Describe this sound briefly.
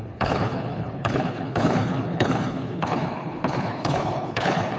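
A hammer striking the head of an old iron nail again and again.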